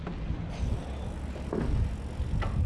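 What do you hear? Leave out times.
Bicycle being ridden: a low rumble of wind and riding noise on the microphone.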